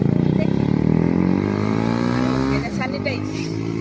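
A motor vehicle engine running close by, its pitch climbing over the first couple of seconds as it revs, holding, then easing off about three seconds in. Voices are faintly heard over it.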